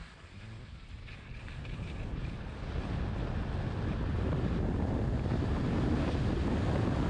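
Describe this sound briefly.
Wind buffeting the microphone of a skier's camera on a fast downhill run, with skis hissing on the snow.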